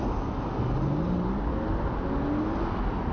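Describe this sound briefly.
Steady wind and road rumble while riding a bicycle through traffic.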